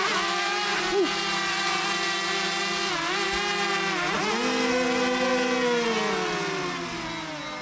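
DJI Mavic Mini quadcopter hovering close by, its four propellers and small motors giving a high many-toned whine that wavers and dips in pitch as it is steered. Over the last couple of seconds the whine sinks in pitch and fades as the drone comes down.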